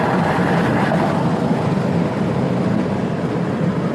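Steady road and tyre noise inside a car moving at highway speed, easing slightly after about two seconds.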